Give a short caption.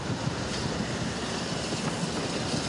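Bagnall 0-4-0 saddle tank steam locomotives hauling a passenger train past, with the steady running noise of the locos and wagons on the rails.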